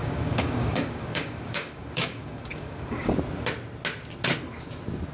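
A hand tool knocking repeatedly on a rusted metal chimney clean-out door: about eight sharp strikes in two runs, a brief pause between them. The door is rusted shut, and the strikes are an attempt to work it open.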